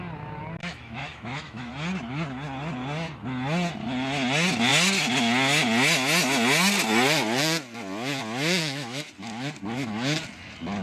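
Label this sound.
dirt bike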